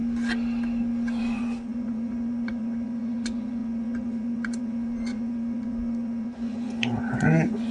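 Steady low electrical hum, with a few faint clicks as 3M VHB double-sided tape is handled and pressed onto the radio's metal chassis. A short murmur of voice comes near the end.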